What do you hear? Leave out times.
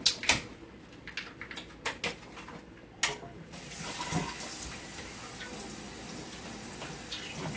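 Crisp clicks and crackles as croissant sandwiches are set onto romaine lettuce leaves on a platter.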